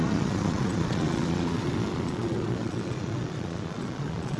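Steady road traffic noise, a low rumble of vehicles with no distinct events.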